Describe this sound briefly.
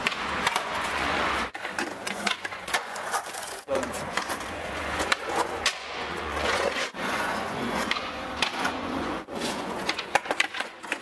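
Skateboard wheels rolling over paving slabs, with repeated sharp snaps and clacks of the board as flatground tricks are popped and landed over several attempts.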